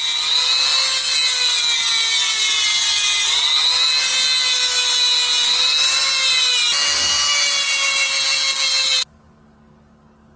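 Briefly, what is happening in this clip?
Handheld rotary tool with a small abrasive wheel running at high speed, a steady high whine with a grinding hiss as it sands a small wooden dowel piece; the pitch sags briefly a couple of times as the wheel bears on the wood.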